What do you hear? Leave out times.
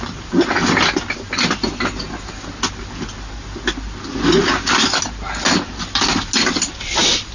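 Irregular clicks, light knocks and scraping rustles of hands handling things on a workbench.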